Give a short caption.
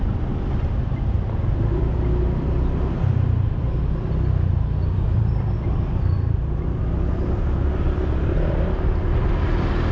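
Motorbike riding through town traffic: its engine runs steadily under heavy wind noise on the microphone, with other cars and scooters around it.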